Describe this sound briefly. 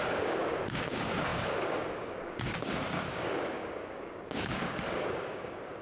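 Weco 'Pretty Heaven' 13-shot gold-effect fireworks battery firing.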